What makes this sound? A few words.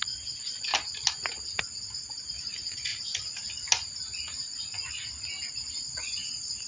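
birds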